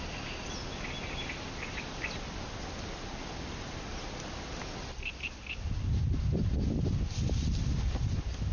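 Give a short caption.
Outdoor lakeside ambience: faint birds chirping over a steady hiss.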